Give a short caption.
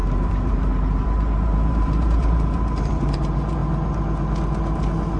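Engine and drivetrain of an ECW coach-bodied Leyland Olympian double-decker bus heard from on board at motorway speed, with a deep rumble and a steady high whine.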